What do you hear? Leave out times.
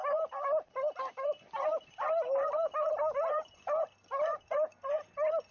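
A pack of beagles baying in quick, repeated yelps as they run a rabbit's scent trail.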